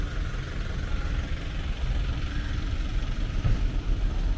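Steady low outdoor background rumble with no distinct event in it.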